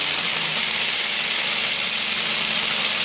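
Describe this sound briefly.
Modified pulling tractor's big multi-stack engine running loud and steady, hitched to the pulling sled and moving off down the track.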